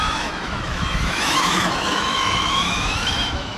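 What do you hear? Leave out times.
Brushless electric RC car motor whining as it runs laps, the pitch gliding up and down again and again as it accelerates and brakes.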